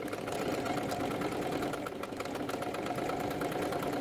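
Brother PX-110 electric sewing machine running at a steady speed, sewing a straight stitch through fabric, with a rapid, even ticking of the needle strokes over the motor hum.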